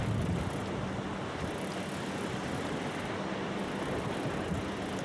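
Steady wind noise on the microphone, an even rushing hiss with no distinct events.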